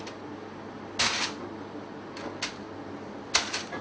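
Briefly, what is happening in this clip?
A utensil knocking and scraping against a stainless-steel mixing bowl as crumbly dough is scooped out onto a board: a handful of sharp, irregular clatters.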